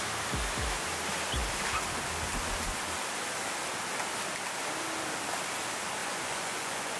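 Steady rush of churning water from a citywave artificial standing-wave machine, the wave pouring continuously through the pool.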